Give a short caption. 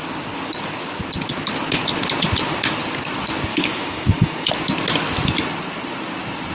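Typing on a computer keyboard.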